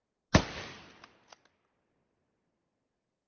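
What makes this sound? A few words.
rifle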